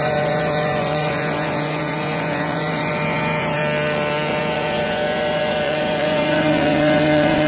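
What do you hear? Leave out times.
OS .46LA two-stroke glow model-aircraft engine running steadily at about 8,900 rpm through its standard muffler.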